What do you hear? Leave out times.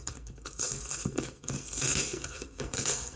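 Glued flap of a cardboard retail box being pried open by hand, the glue seal crackling and tearing away from the cardboard in several loud bursts.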